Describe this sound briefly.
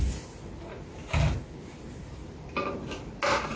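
Handling sounds of a paint tin and cups on a padded table: a few soft thumps.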